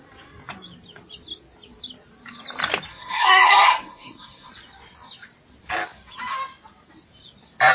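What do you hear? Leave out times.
Domestic chickens calling.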